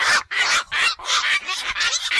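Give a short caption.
Black-crowned night heron calls played back.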